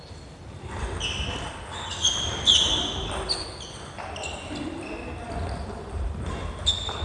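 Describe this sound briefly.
Badminton singles rally: sharp racket strikes on the shuttlecock, thudding footsteps, and brief high squeaks of court shoes on the wooden floor, busiest in two flurries.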